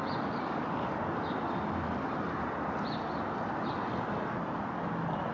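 Steady outdoor rushing background with a few short, high bird chirps scattered through it.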